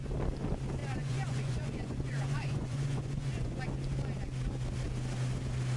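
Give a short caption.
Pontoon boat's motor running steadily under way, a constant low drone, with wind buffeting the microphone.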